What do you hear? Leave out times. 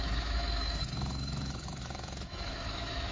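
Bosch GSH 11 E corded electric demolition hammer running continuously, its chisel pounding into a concrete slab with a rapid, steady hammering.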